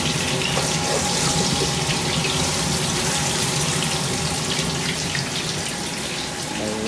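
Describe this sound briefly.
A wooden spatula stirs and scrapes chicken in a metal pot, over a steady rushing noise with a low hum.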